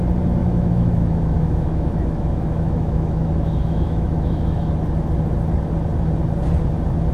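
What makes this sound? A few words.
bus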